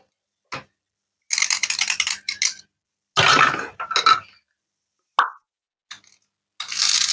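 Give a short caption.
Toy plastic and wooden play-food pieces handled by hand: short bursts of clicking, knocking and clattering as pieces are pulled apart, set down on a wooden cutting board and rummaged in a wooden crate, with quiet gaps between.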